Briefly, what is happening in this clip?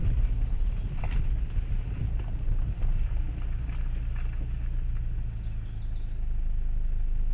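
Cabin of a Land Rover Freelander 1 TD4 diesel driving slowly along a rough, unsurfaced lane: steady low engine and road rumble, with knocks and rattles as it goes over bumps.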